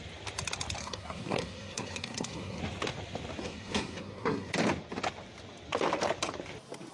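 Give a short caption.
Hard plastic body panels of a children's ride-on Ford Ranger toy car being handled and knocked against each other and the paving: a string of sharp clicks and knocks.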